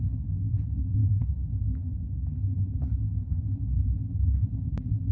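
A deep, steady low rumble, with a few faint scattered ticks above it.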